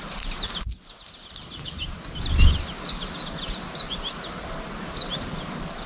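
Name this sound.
cardinal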